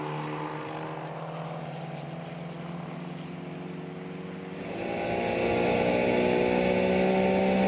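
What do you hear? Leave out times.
Race car engines running at full throttle on a circuit.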